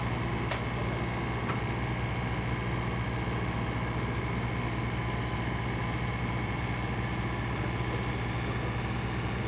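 XCMG XE15R mini excavator's diesel engine idling with a steady, even low hum.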